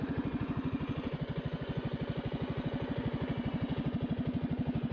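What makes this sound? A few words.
mini bike engine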